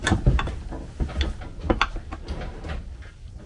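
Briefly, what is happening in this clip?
Irregular metal clicks and taps of a pry tool working against the water pump base on a MerCruiser MR outdrive gearcase, trying to free a pump housing stuck after the pump overheated.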